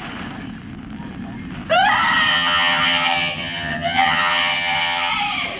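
A woman screaming in terror: two long, loud, high-pitched screams, the first starting about two seconds in and the second a second and a half later, over a low steady rumble.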